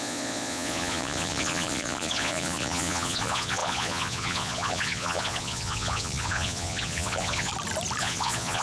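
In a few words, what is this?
hot tub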